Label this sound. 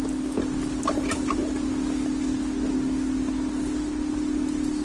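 car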